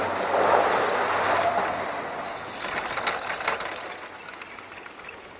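High-speed quad chairlift's terminal machinery humming and rushing as the chair leaves the station, then a quick run of clicks and clacks from the chair and haul rope about two and a half to three and a half seconds in, the sound fading as the chair rides out over the slope.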